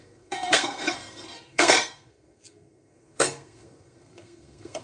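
Cookware clatter: a stainless steel pan lid being set down and a flat spatula knocking in a non-stick kadai, three sharp clanks with the middle one loudest, then softer scraping as grated papaya is stirred.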